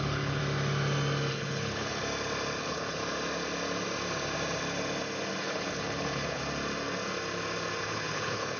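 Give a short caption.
CNC milling machine running a 10 mm spot drill with flood coolant splashing over an aluminium knob, chamfering the flutes.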